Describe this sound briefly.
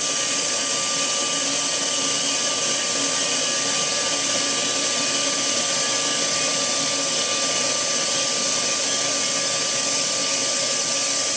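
A cylinder boring machine's boring bar runs in a cylinder of a Ford Model A cast iron engine block, boring it 30 thousandths oversize: a steady machine whine and hiss.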